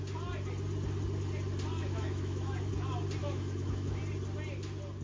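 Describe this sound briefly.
Nissan Skyline R32 GT-R's RB26DETT twin-turbo straight-six idling steadily, with people's voices over it.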